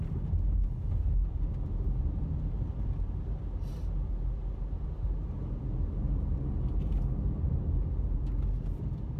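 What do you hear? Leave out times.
Steady road noise inside a car driving on a wet road: a low rumble of engine and tyres, with a few short clicks now and then.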